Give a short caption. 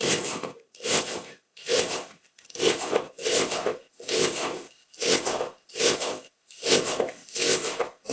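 Kitchen knife slicing through leeks onto a wooden cutting board.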